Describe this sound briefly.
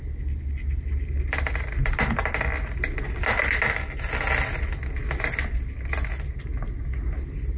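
Fine granular substrate sprinkled from a small plastic scoop onto a mud-covered rock structure: a light rustling trickle with a few taps.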